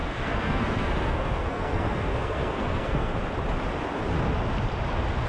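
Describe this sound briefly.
Whitewater of a class III+ rapid rushing and splashing steadily around a kayak, close to the boat-mounted camera's microphone, with wind buffeting the microphone.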